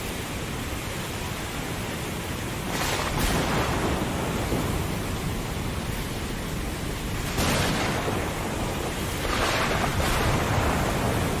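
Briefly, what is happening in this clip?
Thunderstorm over the sea.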